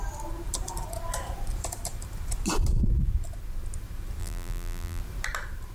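Computer keyboard keys clicking in short bursts of typing, then a couple of mouse clicks near the end. A dull low thump about two and a half seconds in is the loudest sound.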